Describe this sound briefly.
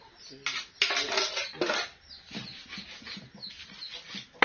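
Sharp knocks and scrapes of a stone pestle against a stone mortar as red chilies are ground by hand.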